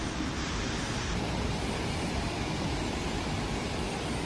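Burney Falls' water pouring steadily into its plunge pool: an even, unbroken rush of falling water.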